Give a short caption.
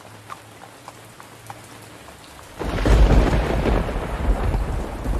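Steady rain with scattered drips, slowly growing louder.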